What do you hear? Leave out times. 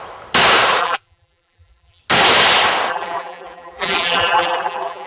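About eleven single gunshots from scoped rifles and a handgun fired off a bench rest.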